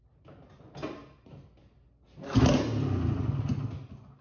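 1978 Polaris Cobra 440 snowmobile's two-stroke engine being pull-started cold on the choke: about two and a half seconds in it fires and runs for about two seconds, then stops.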